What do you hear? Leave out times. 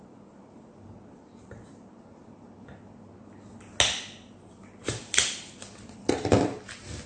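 Plastic wrapping film cut with a knife and peeled off a small dehumidifier.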